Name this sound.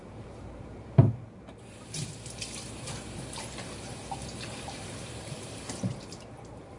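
kitchen tap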